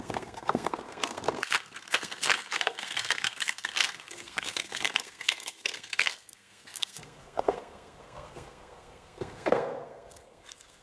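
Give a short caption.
Cardboard box and plastic packaging being handled during an unboxing.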